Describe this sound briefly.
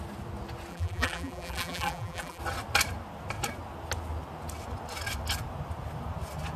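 Scattered light metallic clicks and scrapes as pieces of extruded aluminum scrap are handled and cleaned, about a dozen short knocks spread irregularly, over a low steady background rumble.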